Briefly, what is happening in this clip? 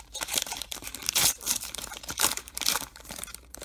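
Foil wrapper of a Topps Chrome trading-card pack being torn open and crumpled by hand.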